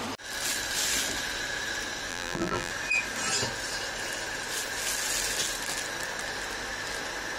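Water heating in a stainless steel saucepan on a gas hob: a faint steady hiss with a thin high steady tone. A couple of knocks and a sharp click come about three seconds in.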